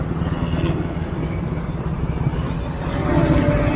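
Motorcycle engine running steadily while riding, with road and wind rumble. It gets a little louder about two and a half seconds in.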